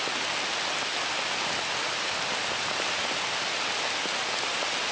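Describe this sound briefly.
Heavy rain pouring down steadily, a dense, even hiss of drops.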